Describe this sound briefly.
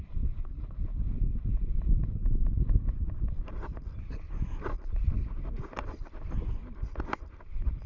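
Wind buffeting the microphone in a small boat on open sea, a steady low rumble.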